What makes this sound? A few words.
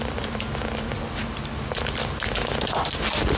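dog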